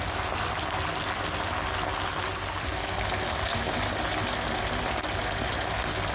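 Coconut cream sauce simmering in a frying pan with winged beans and ground pork: a steady bubbling sizzle with fine crackles.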